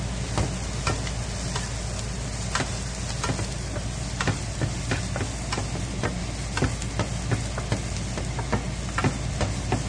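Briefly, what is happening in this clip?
Chopped shallots, curry leaves and ginger-garlic paste sizzling in coconut oil in a non-stick frying pan, with a steady hiss, while a wooden spatula stirs them, clicking and tapping against the pan.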